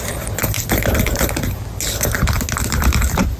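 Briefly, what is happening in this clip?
A plastic stir stick scraping and clicking against a clear plastic cup as thick hand soap with small cardboard pieces is stirred: a busy run of irregular scratchy ticks.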